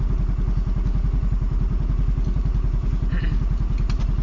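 Motor scooter engine running with a steady, rapid low throb.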